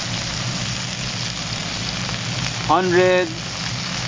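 Elk filet mignon steaks sizzling steadily in hot butter and garlic in a cast-iron skillet.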